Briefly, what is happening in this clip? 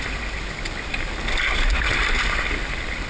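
Sculling in a Bay 21 open-water rowing shell: oar blades splashing and swishing through the water with each stroke.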